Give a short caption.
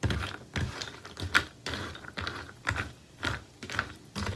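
Metal spoon stirring and scooping crispy oat cereal puffs in milk in a bowl.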